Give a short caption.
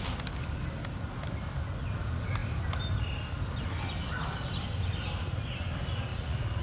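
Steady high-pitched insect drone over a low rumble, with a few faint short chirps scattered through.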